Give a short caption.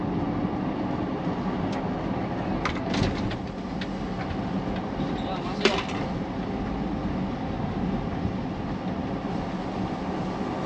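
Steady vehicle engine drone and road traffic noise while driving through city streets.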